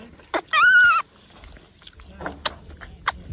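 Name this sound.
monkey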